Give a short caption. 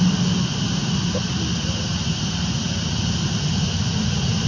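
A steady, continuous engine drone: a low hum with an even high buzz above it, with no distinct events.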